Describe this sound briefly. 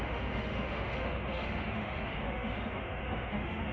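Passenger train of coaches rolling past: a steady, even rumble of wheels on rails.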